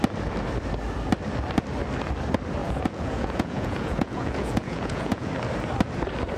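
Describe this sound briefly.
Fireworks display.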